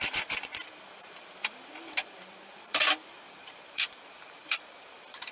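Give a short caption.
Hand tools on the cylinder-head nuts of a BSA B31 motorcycle engine.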